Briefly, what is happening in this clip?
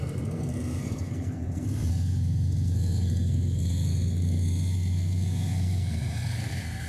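Modified cars' engines rumbling at low speed in a slow street cruise, with some revving.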